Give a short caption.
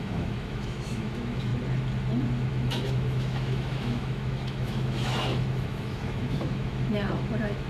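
A steady low hum fills the room throughout, with faint, low voices now and then and a few soft clicks from handling a book.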